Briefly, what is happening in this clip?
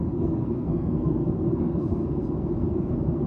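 Steady in-cabin noise of a Boeing 737-800 in descent: the hum of its CFM56-7B turbofan engines and the rush of air past the fuselage, heard from a window seat by the wing. A faint steady higher hum sits over it.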